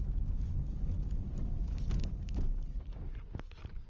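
Steady low rumble of a moving car, heard from inside, with a few sharp clicks or knocks near the end.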